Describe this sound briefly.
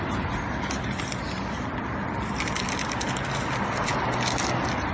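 Road traffic passing in slow swells.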